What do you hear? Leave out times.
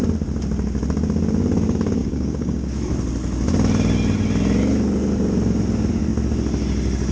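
Can-Am ATV's V-twin engine running at trail speed.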